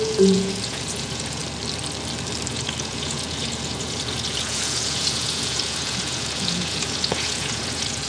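Corn kakiage (corn kernels in tempura batter) deep-frying in oil at about 160 °C: a steady sizzle with many small crackles.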